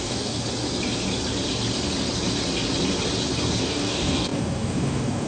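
Water running, a steady rushing hiss that stops suddenly about four and a half seconds in, over a steady low background rumble.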